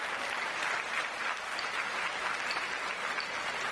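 Large arena crowd applauding steadily, many hands clapping at once.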